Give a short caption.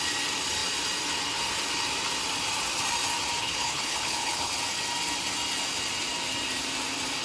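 Vertical band sawmill cutting lengthwise through a teak log: the blade and the mill's machinery make a steady loud hiss and whine.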